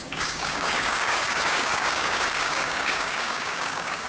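Audience applauding. It swells about half a second in and tapers off toward the end.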